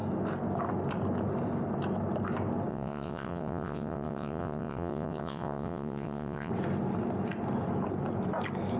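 A person chewing and eating close to the microphone: many small sharp mouth clicks and smacks over a steady low hum.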